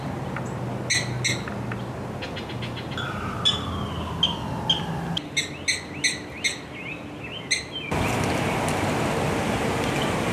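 Short, high-pitched chirps, a couple on their own and then a quick run of them, over a quiet outdoor background. About two-thirds of the way through, the background changes to a louder, steady rush of outdoor noise.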